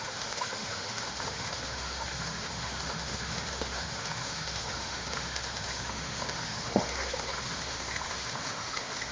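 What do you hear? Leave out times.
Steady trickle of running water.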